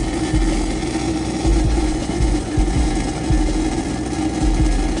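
Stick-welding arc of a 1/8-inch E6010 rod burning steadily during a root pass on pipe, a continuous harsh crackle and sizzle, with a steady hum running underneath.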